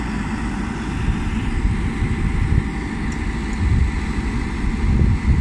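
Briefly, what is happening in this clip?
Caterpillar 420E backhoe loader's diesel engine running, with the hydraulics working as the backhoe arm is raised.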